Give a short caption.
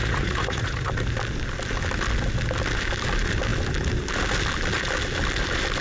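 Heavy rainstorm heard from a moving scooter.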